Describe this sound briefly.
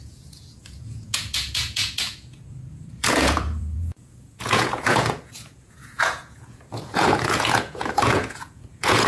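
Hollow plastic toy fruit and vegetable pieces knocking and clattering against each other in a cardboard box as hands rummage through them.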